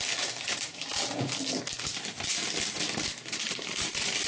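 Thin clear plastic protective film crinkling as it is peeled and pulled off a new aluminium Apple Wireless Keyboard, with many small clicks and taps from the keyboard being handled.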